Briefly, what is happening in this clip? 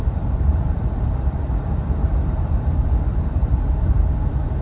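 Steady low rumble of a car on the move, engine and road noise.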